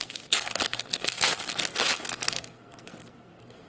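Foil trading-card pack wrapper crinkling and tearing as it is slit open with a blade and pulled apart, a dense crackle that stops about two and a half seconds in.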